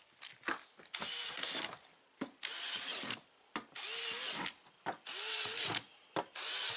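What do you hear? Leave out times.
Cordless drill with a small bit drilling holes through the bottom of a plastic tough box, run in about a dozen short bursts with pauses between. Each whir rises and falls in pitch as the motor spins up and stops.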